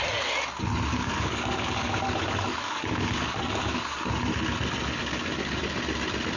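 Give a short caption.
Small electric motor and plastic gears of a battery-powered toy running fast and loud, driven at high voltage from a bench power supply.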